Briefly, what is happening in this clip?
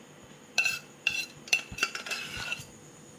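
Steel spoon scraping and clinking against a steel mixer-grinder jar and the pan as thick cooked rice paste is spooned onto grated coconut.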